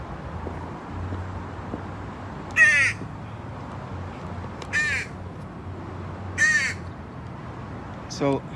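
Crow cawing: five short caws about two seconds apart, the last two coming closer together.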